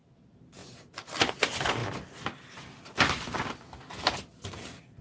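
Paper rustling and crinkling as sheets are handled, in an irregular run of short crackles. It starts about a second in and stops shortly before the end.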